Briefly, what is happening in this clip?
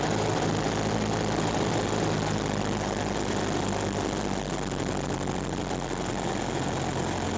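Cessna 172's piston engine and propeller running at low power through the landing and rollout, heard inside the cockpit with heavy wind noise.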